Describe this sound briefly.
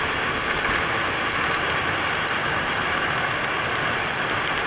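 Motorcycle riding at speed: a steady rush of wind and road noise on the rider's own camera.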